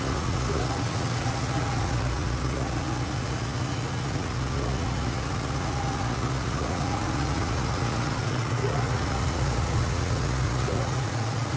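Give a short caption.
Epson SureColor V7000 UV flatbed printer running mid-print: a steady machine hum.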